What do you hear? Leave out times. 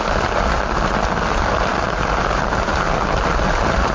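Steady rain falling.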